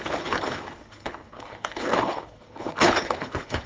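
A paper popcorn bag crinkling and popcorn crunching as a handful is stuffed into the mouth, in irregular rustling bursts with sharp crackles.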